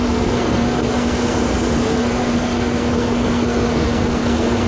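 Steady running noise inside the cabin of a moving air-conditioned bus: engine and road rumble with a constant low hum.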